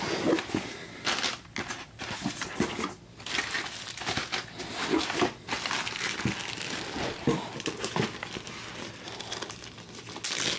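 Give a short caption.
Hands opening a taped cardboard box: tape tearing and cardboard scraping and rustling in irregular bursts.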